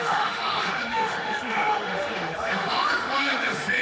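Speech only: a man talking continuously, with background chatter.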